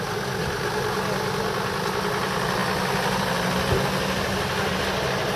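Ambulance engines idling steadily, with an ambulance van driving slowly past about midway and a short knock about three and a half seconds in.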